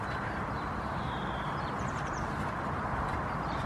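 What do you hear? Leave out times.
Steady outdoor background noise, a broad hiss over a low rumble.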